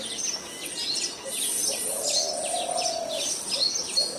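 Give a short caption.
Small songbirds chirping busily and continuously.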